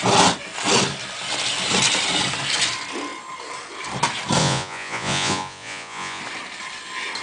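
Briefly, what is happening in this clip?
Kyosho Mini-Z RC crawler's small electric motor and gears whirring in short, irregular bursts as it is driven, with the tyres scrabbling over rough terrain.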